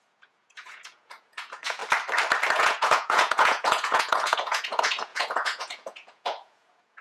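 Small audience clapping. The applause starts thinly about a second in, swells, and dies away near the end.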